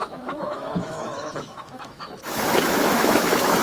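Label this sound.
chicken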